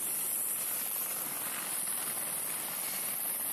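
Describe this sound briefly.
AH-64 Apache attack helicopters flying low overhead, the nearer one's rotor and twin turboshaft engines loud and steady as it passes close by.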